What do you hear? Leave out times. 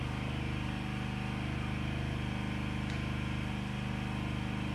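Steady low machine hum that holds one pitch.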